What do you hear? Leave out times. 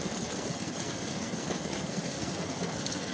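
Small engine of a rail track car (jigger) running steadily as the car travels along the rails.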